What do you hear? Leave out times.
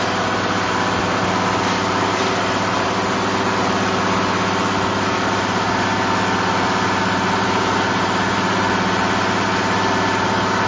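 Bosch diesel injection pump test bench running steadily, driving a Mitsubishi 6D16 injection pump under calibration while its injectors spray diesel into the graduated measuring tubes.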